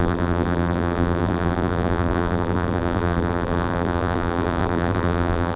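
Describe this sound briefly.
Radio-controlled model plane's motor and propeller droning steadily under a rush of wind, heard from the camera on board the plane.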